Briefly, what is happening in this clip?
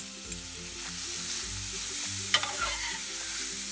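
Crab meat and onions sizzling in butter in a stainless steel frying pan, stirred with a metal spatula that clicks against the pan a couple of times.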